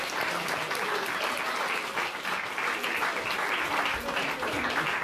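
Audience applauding steadily, a dense patter of many hands clapping, with a few voices mixed in.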